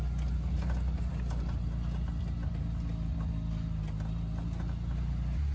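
Vehicle engine running with a steady low drone, heard from inside the cab while it drives along a rutted, muddy farm track, with scattered knocks and rattles over the bumps.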